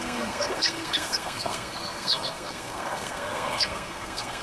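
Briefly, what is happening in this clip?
Helmeted guineafowl calling: about a dozen short, sharp calls scattered irregularly, with a few softer chattering calls in between.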